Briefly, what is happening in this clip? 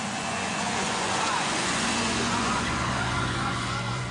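Mitsubishi Challenger 4WD engine held at steady throttle as it climbs a soft sand hill, its note fading as the vehicle pulls away up the track.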